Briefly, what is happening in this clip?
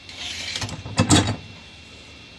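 Metal clicks, clacks and sliding scrapes of an old Bostitch 10-inch carton stapler being handled and loaded with staples.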